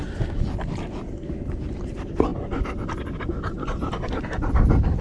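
Dog panting close to the microphone, with a low rumble on the microphone near the end.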